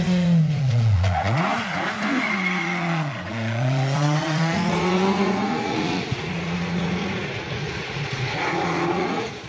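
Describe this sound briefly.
Ford Escort Mk2 rally car engine revving hard, its pitch climbing and dropping again and again through gear changes, over several separate passes cut one after another.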